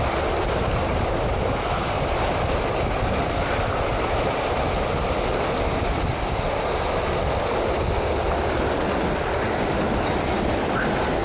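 Steady rush of churning tailwater below a hydroelectric dam with its generators running, with wind buffeting the microphone.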